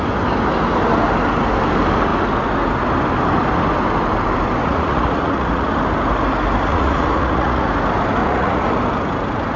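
Steady rush of road traffic, an even noise with a low rumble beneath.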